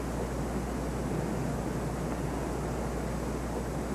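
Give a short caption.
Steady, unchanging background noise with a constant low hum, typical of an old film soundtrack's hiss and hum, with no distinct sounds standing out.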